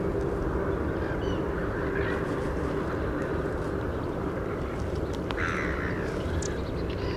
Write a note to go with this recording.
Birds on and around the water. Traffic from the Belgian side of the river, Church Bell.